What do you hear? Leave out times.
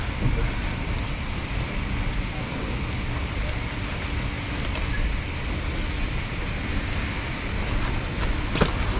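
Steady low rumble of road traffic.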